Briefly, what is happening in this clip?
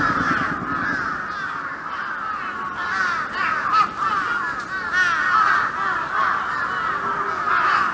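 A flock of birds calling together in a dense, continuous chorus of short chirping calls.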